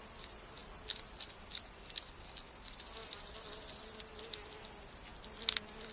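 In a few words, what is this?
hedgehog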